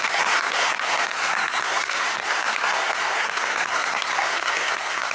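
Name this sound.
applause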